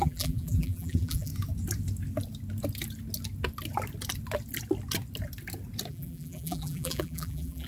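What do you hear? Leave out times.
Water dripping and lapping.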